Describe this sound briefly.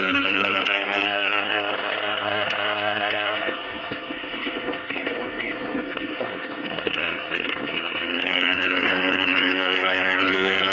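Small motorbike engine running at high, steady revs at road speed, one held note.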